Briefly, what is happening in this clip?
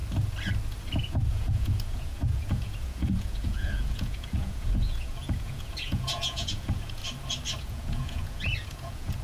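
Cockatiels moving about right against the microphone, giving a string of soft low knocks and bumps.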